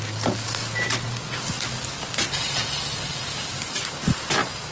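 Meat sizzling on a barbecue grill, with scattered sharp clicks of metal tongs as the sausages and meat are handled and turned.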